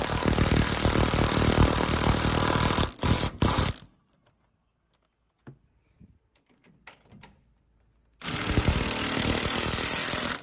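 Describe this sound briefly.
Cordless impact wrench hammering sway bar end-link nuts tight with a socket, in bursts.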